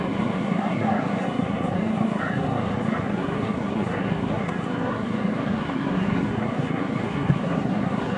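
Steady low hum with faint, distant shouts and calls of soccer players across the field. A single short thump comes about seven seconds in.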